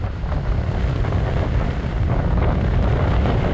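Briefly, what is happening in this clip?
Strong wind buffeting the microphone.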